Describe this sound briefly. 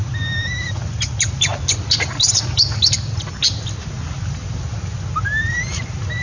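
Infant long-tailed macaque crying.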